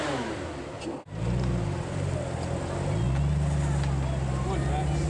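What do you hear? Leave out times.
Mercedes C63 AMG's 6.2-litre V8 through an IPE aftermarket exhaust, idling steadily with a deep even note. Later the car pulls away, the exhaust note rising and falling.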